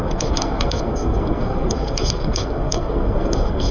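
A rapid, irregular run of short, crisp clicks, about fourteen in under four seconds, starting about a third of a second in, over a faint low steady rumble.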